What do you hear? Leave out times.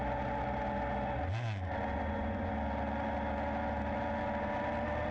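Suzuki inline-four motorcycle engine running under way, its pitch gliding slowly as the revs change.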